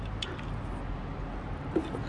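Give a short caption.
Light clicks and taps of small diecast toy cars being handled, one lifted off and another set down on a display turntable.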